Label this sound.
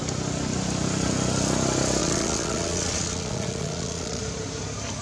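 motor vehicle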